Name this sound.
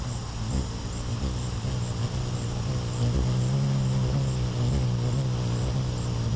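hummingbird wings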